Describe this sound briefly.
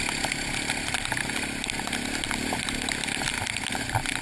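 Dirt bike engine running steadily at low, even speed, with frequent sharp clicks and knocks scattered throughout as the bike goes over a muddy, rutted track.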